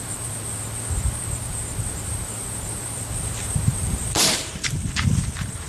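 A Ruger 10/22 .22LR rifle fires one sharp shot about four seconds in, followed by a few faint clicks. Insects chirr steadily in the background.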